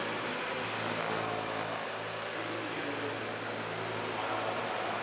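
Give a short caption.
Electric-powered RC model CH-47 Chinook tandem-rotor helicopter hovering, its motors and two rotors giving a steady hum with a few held low tones.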